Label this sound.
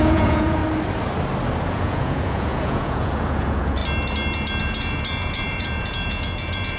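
crossing bell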